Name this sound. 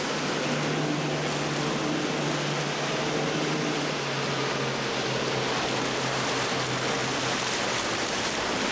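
outboard motor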